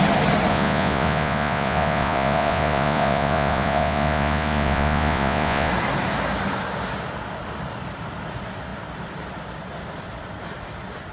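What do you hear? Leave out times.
A long rolling-highway freight train, lorries carried on low-floor wagons behind red electric locomotives, passing through a station.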